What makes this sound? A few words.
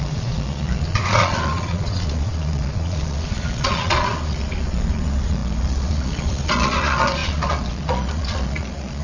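frying oil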